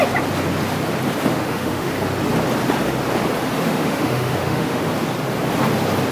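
Sea water sloshing and lapping around a small inflatable motorboat as it moves slowly into a sea cave, over the low steady hum of its outboard motor, with wind on the microphone.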